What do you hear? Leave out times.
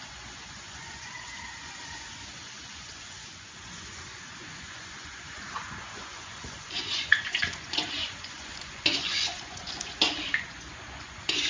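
Potato fries deep-frying in oil in a wok, a steady sizzle. A wire spider strainer scrapes and clinks against the wok in bursts as the fries are scooped out.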